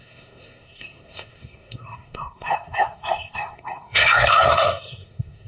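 Domestic turkeys calling: a run of about eight short notes, each falling in pitch, then a loud gobble from the displaying tom nearly four and a half seconds in, lasting under a second.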